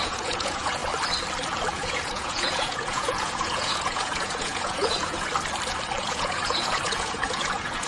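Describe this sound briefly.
Stream water splashing and trickling over rocks in a small cascade, a steady, unbroken rushing.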